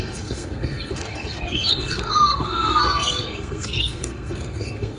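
Birds chirping faintly, with a few short warbling calls around the middle, over quiet outdoor background noise.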